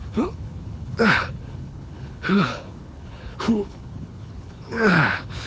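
A man doing push-ups gives a short, falling-pitched grunt of effort as he breathes out on each one. They come about every second and a quarter, five in a row, and are the strained breathing of someone tiring partway through a long set.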